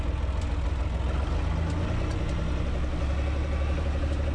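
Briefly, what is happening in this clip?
UTB Universal 445 DT 4x4 tractor's diesel engine running, heard from inside the cab.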